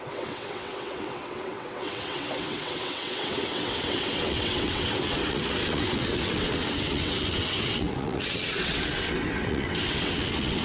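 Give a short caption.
Toshiba electric multiple unit train arriving and running past close by.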